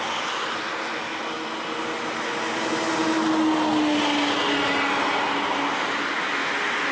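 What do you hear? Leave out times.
Jet engines of a Boeing 737-800 (CFM56 turbofans) rolling out on the runway after landing.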